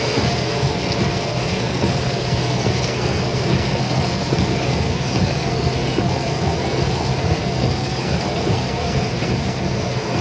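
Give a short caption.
Heavy rain beating on a moving car's roof and windscreen, heard from inside the cabin, over the steady hum of the engine and tyres on the wet road.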